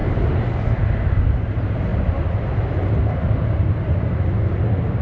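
Boeing 767's twin jet engines running loud and steady at take-off thrust as the airliner rolls down the runway, a deep rumble with a rushing hiss above it.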